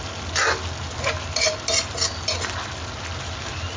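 Roasted duck pieces being stir-fried with red curry paste in a pan: a steady sizzle, with a spatula scraping and knocking against the pan several times in the first two and a half seconds.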